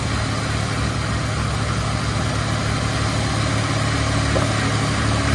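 The diesel engines of a John Deere 5310 and a Mahindra Arjun 605 tractor running steadily under heavy load as the two pull against each other on a chain in a tug of war, with a deep, even drone that grows slightly louder.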